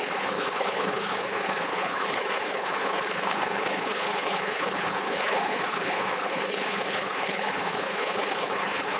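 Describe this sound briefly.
Engine running at a steady speed in standard trim, without HHO, driving a generator under a constant electrical load of about 350 watts. The note holds even, with no change in speed.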